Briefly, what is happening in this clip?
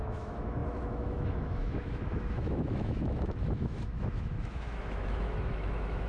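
Diesel engine of a farm loader running continuously, its note changing a few times as it works. A few short knocks are mixed in.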